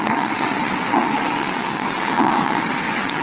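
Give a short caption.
Paddle steamer under way on the river, heard across the water.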